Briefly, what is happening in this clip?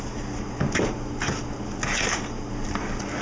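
Wooden spoon stirring an egg into a thick peanut butter mixture in a mixing bowl.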